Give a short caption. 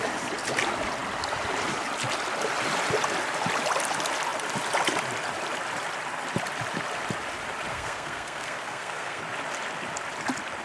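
Small river's current running over a shallow riffle, close to the water, growing gradually quieter as the water smooths out, with a few faint ticks and light splashes scattered through it.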